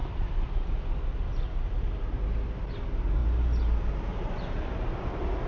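Outdoor street ambience: a steady low rumble, heaviest about three seconds in, with about four short, falling bird chirps from the street trees.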